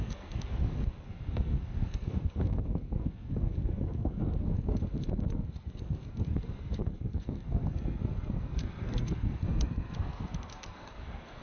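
Gusty wind buffeting the microphone, with many short metallic clicks and clinks of carabiners and climbing hardware being handled at a belay anchor.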